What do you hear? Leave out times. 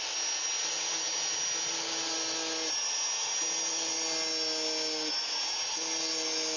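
Angle grinder with a sanding disc running and sanding a wooden board: a steady high motor whine over a dense grinding noise.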